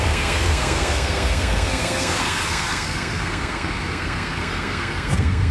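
Black metal playing from a vinyl record: a dense, steady wall of distorted guitars over drums with a heavy low end.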